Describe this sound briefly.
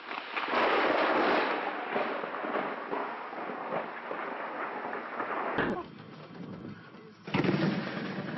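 Thunder from lightning strikes in three loud spells, cracking and rumbling, each starting and stopping abruptly.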